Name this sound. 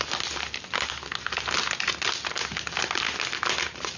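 plastic packaging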